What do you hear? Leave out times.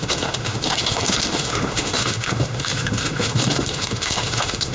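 A sheet of tissue foil (tissue paper bonded to kitchen foil) crinkling and rustling faintly as it is folded and creased by hand, in an irregular stream of small crackles with brief lulls.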